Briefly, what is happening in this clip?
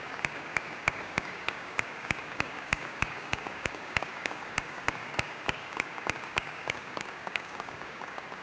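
Audience applauding at length.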